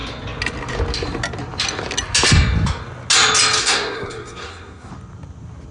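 Horse moving on a sand arena, with scattered clicks of hooves and tack in the first two seconds. The loudest sounds are two short rushing bursts about two and a half and three and a half seconds in.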